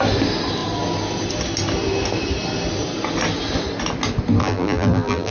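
Scattered light clicks and clinks of utensils against dishes while curry is being served, coming faster a little past the middle.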